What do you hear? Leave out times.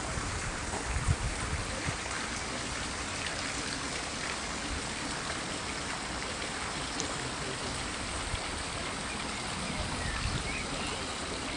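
Steady rush and splash of running water from a garden fountain.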